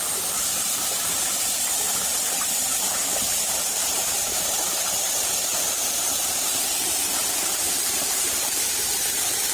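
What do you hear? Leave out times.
Shallow stream water flowing steadily over gravel and stones, an even rushing with a steady high hiss above it.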